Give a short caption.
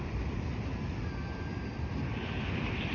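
Rough, cyclone-driven sea surf breaking against a rocky seawall.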